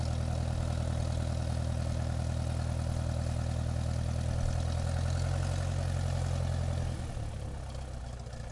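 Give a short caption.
Airplane engine running steadily at low power as the aircraft taxis, a low pitched drone.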